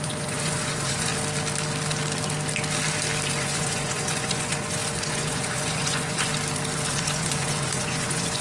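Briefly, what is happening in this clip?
Hot oil sizzling steadily in a frying pan as minced-fish-stuffed eggplant halves fry.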